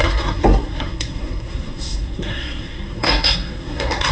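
A glass beer bottle being handled on a wooden table: a few sharp knocks and clinks, one at the start, one shortly after, one about three seconds in with a brief glassy ring, and a smaller one near the end, with quiet rustling of a person shifting in a chair between them.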